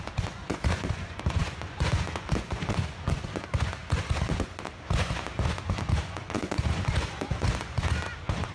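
Aerial firework shells bursting one after another, a dense run of booms with crackling between them and no pause.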